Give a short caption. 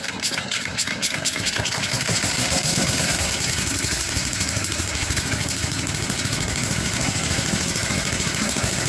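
Tecumseh engine on a Craftsman wood chipper catching on a pull of the starter cord and settling into a steady run. It is running on a cleaned carburetor with its mixture jets just set.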